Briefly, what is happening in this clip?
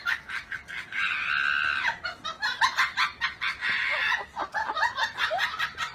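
People laughing, with high-pitched squeals and shrieks mixed in.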